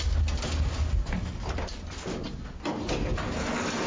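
Antique elevator running as the car goes down: a low rumble for the first couple of seconds that then fades, with repeated rattling and clatter throughout.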